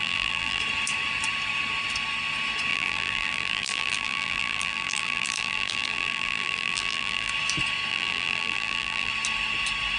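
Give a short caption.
Light clicks and taps of a 3D-printed plastic part being turned over and picked at in the hands, over a steady machine whir with a faint high hiss, the kind a 3D printer's cooling fan makes.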